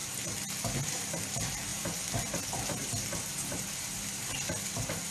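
Courgette pieces sizzling steadily as they sauté in a frying pan, with soft, irregular knocks of a knife cutting salmon on a wooden chopping board.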